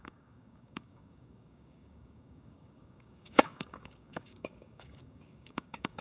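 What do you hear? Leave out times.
Tennis balls struck by a racket and bouncing on a court.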